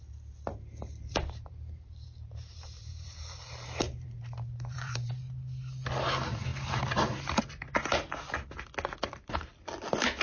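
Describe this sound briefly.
Fingers handling a small cardboard box: rubbing and scraping on the card with scattered sharp clicks.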